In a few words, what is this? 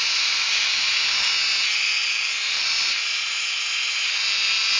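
belt sander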